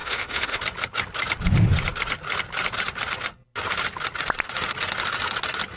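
Fast, dense run of sharp clicks like rapid typing, with a low thump about two seconds in. There is a brief break near the middle, then a short high rising chirp, and the clicking resumes.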